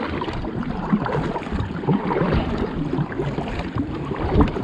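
Water splashing and rushing against a sit-on-top kayak as it is paddled forward, with wind rumbling on the microphone.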